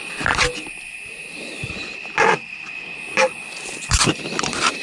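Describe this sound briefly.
Scattered short scrapes and clicks as a colour filter and a tomato leaf are handled right against a phone's microphone, over a steady high-pitched tone.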